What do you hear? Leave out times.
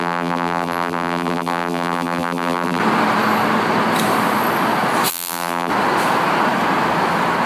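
Vintage GMC diesel city bus approaching through street traffic, getting steadily louder as it nears and pulls in to the stop.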